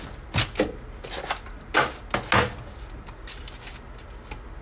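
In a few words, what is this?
plastic sleeve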